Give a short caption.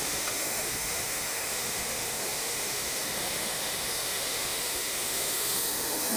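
Small electric Kärcher Mini pressure washer running, its water jet hissing steadily as it sprays the boat trailer frame.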